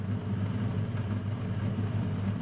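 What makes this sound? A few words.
lathe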